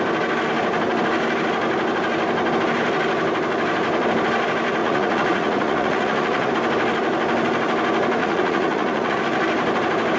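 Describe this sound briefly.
Milling machine running, its face mill cutting cast-iron exhaust manifold castings.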